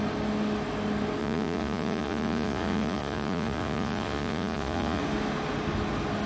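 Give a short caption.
Caterpillar D6R XL bulldozer's diesel engine running steadily under load while the dozer works soil with its blade.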